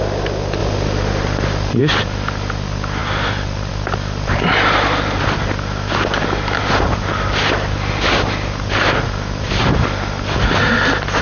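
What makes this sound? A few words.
footsteps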